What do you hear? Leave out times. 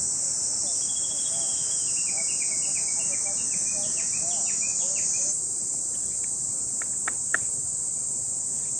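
A steady, high-pitched insect chorus.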